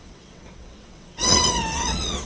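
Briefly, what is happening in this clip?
Month-old kittens mewing.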